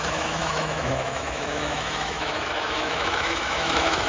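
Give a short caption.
Vintage Bowser HO-scale PCC streetcar running laps on model railroad track: a steady low electric-motor hum with the rolling rattle of its wheels on the rails, running smoothly on its rebuilt drive.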